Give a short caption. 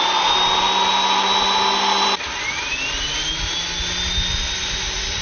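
TS-20B aircraft turbostarter, a small gas turbine running on propane, spooling up.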